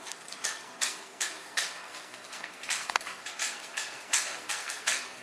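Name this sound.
footsteps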